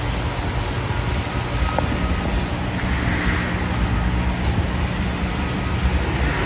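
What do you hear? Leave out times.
Outdoor summer ambience.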